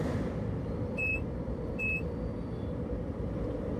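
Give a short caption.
Steady hum of a working tower crane heard from high on the crane, with a steady tone, over road traffic below.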